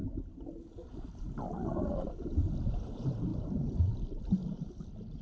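Sea water heard from underwater: muffled sloshing and gurgling with irregular soft low thumps as a swimmer in a wetsuit strokes past in front crawl.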